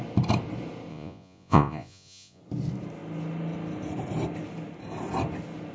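Large tailoring scissors cutting through cloth with fused interfacing along a neckline, in a series of irregular crunchy snips. A sharp snap about one and a half seconds in is the loudest sound, followed by a short pause before the cutting resumes.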